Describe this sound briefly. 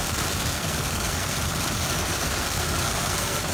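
Heavy rain pelting the roof and windshield of a truck driving on a wet highway, over the steady low rumble of its engine and tyres.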